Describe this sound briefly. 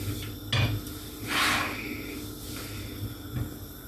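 Kitchen handling sounds: scattered knocks and clinks of a frying pan and utensils.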